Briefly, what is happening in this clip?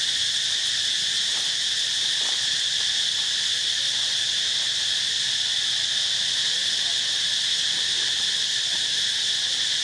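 Steady, high-pitched chorus of insects, unchanging in level.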